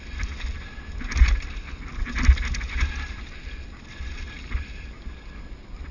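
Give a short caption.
Mountain bike rolling over a leaf-covered dirt trail.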